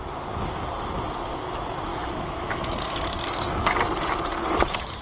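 BMX bike rolling steadily over asphalt: a continuous tyre and riding rumble, with a few sharp clicks from the bike about two and a half, three and a half and four and a half seconds in.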